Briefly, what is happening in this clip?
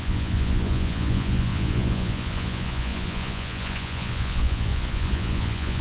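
Heavy rain falling in a thunderstorm.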